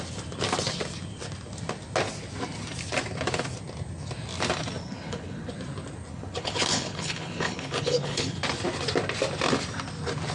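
Handling a cardboard headphone box and its torn plastic shrink-wrap: scattered light taps, clicks and crinkles. There is a short rustling scrape near the end as the inner tray slides out of the box sleeve.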